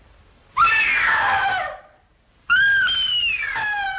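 A woman screaming twice, two long high cries that each fall in pitch, the second starting about a second after the first ends and trailing off lower.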